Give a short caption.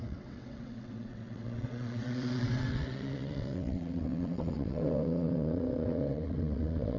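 Motorcycle engines accelerating through a hairpin bend and passing by, the engine note climbing and falling as the riders work the throttle and shift gears.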